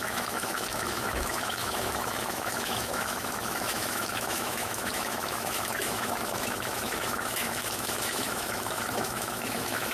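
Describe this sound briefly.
Curry simmering in a pan: a steady bubbling with scattered small pops.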